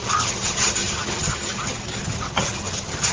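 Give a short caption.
A pack of dogs milling about on gravel: paws scuffling and crunching.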